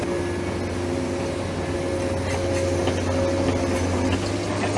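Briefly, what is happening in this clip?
Radio-controlled hydraulic model excavator working: a steady whine from its electric motors and hydraulic pump over a low hum, with held tones that waver slightly in pitch as the arm moves, and scattered clicks.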